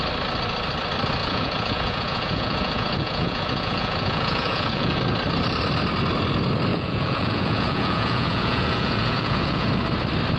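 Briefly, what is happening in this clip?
The 4.5-litre four-cylinder diesel engine of a 2008 John Deere 6430 tractor, running steadily at an even level.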